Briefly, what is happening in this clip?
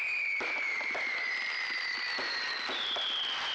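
Consumer aerial fireworks going off in quick succession, with sharp bangs and dense crackling. Two long whistles fall steadily in pitch.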